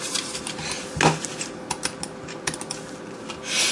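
Small plastic clicks and taps from a Logitech M215 wireless mouse being handled and tried out, scattered and irregular, with one sharper, louder click about a second in.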